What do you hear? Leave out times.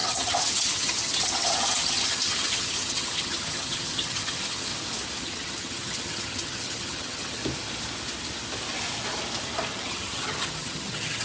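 Diced sweet potato, red onion and peppers sizzling and crackling in a hot oiled pan as they are scraped in from a cutting board.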